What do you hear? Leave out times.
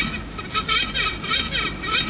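Male tsetse fly (Glossina morsitans morsitans) buzzing with its wings during copulation, part of its copulatory courtship of the female.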